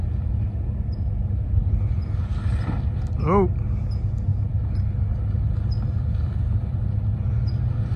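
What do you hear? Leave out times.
Range Rover Sport (L320) engine running low and steady as the SUV crawls over rocks and ruts, getting a little louder in the later part.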